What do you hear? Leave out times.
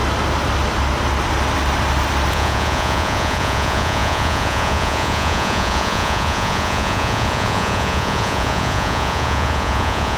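Steady low rumble of a vehicle engine running nearby.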